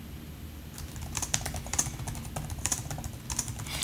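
Typing on a computer keyboard: a run of quick, irregular key clicks that starts about a second in.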